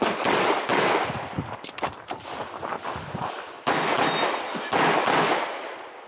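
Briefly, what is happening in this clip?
Walther PDP Fullsize pistol fired rapidly in quick strings of shots, with short breaks between strings as the shooter moves between positions.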